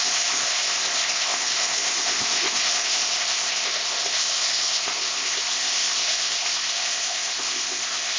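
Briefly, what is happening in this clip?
Cut potatoes frying in hot oil in a kadai, a loud steady sizzle.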